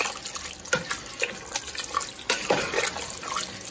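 A wooden spoon stirring thick ground-beef and kidney-bean chili in a large metal pot: wet squelching, with several irregular sharp knocks of the spoon against the pot.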